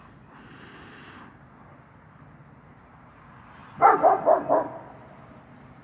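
Working-line German shepherd barking four times in quick succession about three and a half seconds in, guarding the yard.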